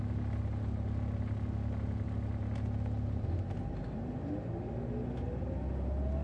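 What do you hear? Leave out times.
Heard on board.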